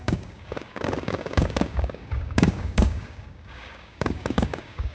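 Aerial fireworks shells bursting in quick succession, a dense string of bangs with a short lull about three and a half seconds in before the bursts pick up again.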